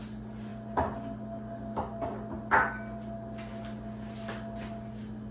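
Four short knocks of kitchen things being handled and set down, the last and loudest with a brief ring, over a steady low hum.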